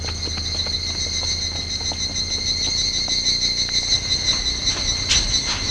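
A steady, high-pitched chorus of chirring insects, with a few faint clicks.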